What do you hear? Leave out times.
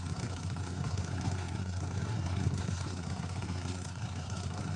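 A small air-cooled engine runs steadily, driving a hydraulic crimping pump.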